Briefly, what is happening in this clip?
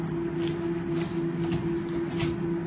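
Whole dry spices (dried chillies, bay leaves, star anise) frying in hot oil in a stainless steel wok, with scattered clicks and scrapes of a spatula stirring them against the metal over a steady kitchen hum.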